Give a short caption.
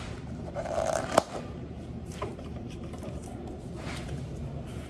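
A handful of sharp clicks and taps from a spoon, a plastic cup and a plastic dome lid being handled on a stainless steel counter while a frappe is finished.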